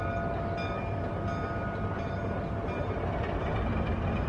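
Steady low mechanical rumble with a faint held hum over it.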